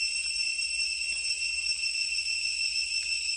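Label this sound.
insect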